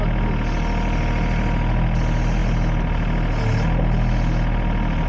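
Sany SY35 mini excavator's diesel engine running steadily while the boom and bucket work.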